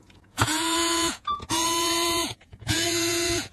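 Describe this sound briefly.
Meterk cordless electric screwdriver driving out the triangle-head security screws of a plastic mains extension block.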